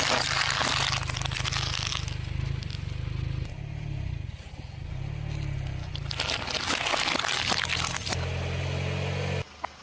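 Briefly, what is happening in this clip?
Car tyre slowly rolling over and crushing brittle objects.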